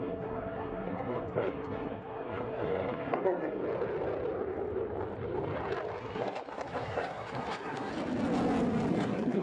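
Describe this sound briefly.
Royal Danish Air Force F-16AM Fighting Falcon's Pratt & Whitney F100 turbofan running at high power as the jet manoeuvres overhead: a loud, continuous jet roar.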